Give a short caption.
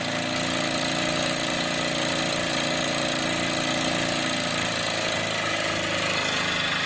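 Wilesco D24 model steam engine running fast, belt-driving a small stepper-motor generator: a steady mechanical run with a continuous whine.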